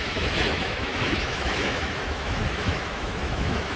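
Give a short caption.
Super typhoon wind and driving rain.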